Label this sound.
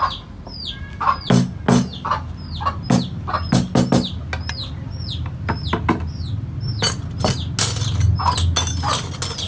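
bird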